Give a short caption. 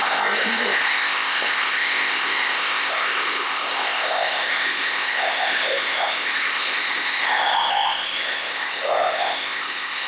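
Electric rotary car polisher running steadily with a foam pad buffing compound into car paint.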